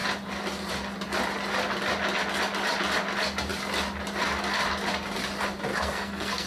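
Hand balloon whisk beating a chocolate and cream mixture in a stainless steel bowl: fast, continuous clicking and scraping of wire against metal. A steady low hum runs underneath.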